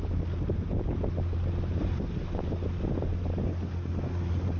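Small sightseeing boat's engine running with a steady low hum, under heavy wind buffeting on the microphone.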